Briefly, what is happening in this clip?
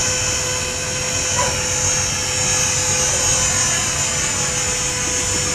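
Walkera Creata 400 electric RC helicopter hovering: a steady motor and rotor whine whose tone shifts up and down as the helicopter moves about.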